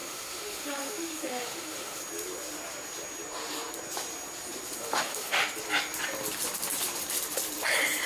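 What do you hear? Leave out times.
A Cairn terrier rolling and rubbing itself on a wood floor and rug to dry off after a bath: irregular scrabbling, scratching clicks of claws and fur on the floor, with short dog vocal noises mixed in.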